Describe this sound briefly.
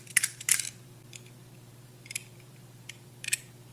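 Shuyue metal puzzle lock clicking and clinking as its parts are worked by hand. There are two quick runs of small metal clicks.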